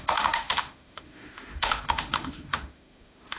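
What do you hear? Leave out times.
Fingers tapping numbers into a desktop calculator: quick runs of plastic key clicks separated by short pauses.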